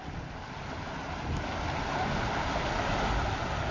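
A motorboat running close by: the 1991 Skipjack 26's Volvo 5.7 engine rumbling under the rushing wash of its hull and wake, with wind buffeting the microphone. The sound grows steadily louder.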